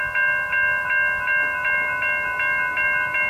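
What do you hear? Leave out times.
Railroad grade-crossing warning bells ringing in a steady repeating rhythm.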